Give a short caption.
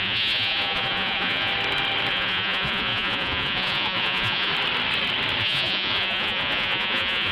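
Steady, loud machinery noise of Techmik belt conveyors running, carrying wood offcuts and thin strips along the belts.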